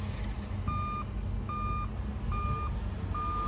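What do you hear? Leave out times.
Heavy diesel earthmoving machinery running steadily.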